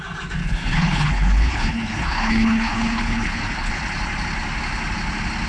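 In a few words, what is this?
truck engine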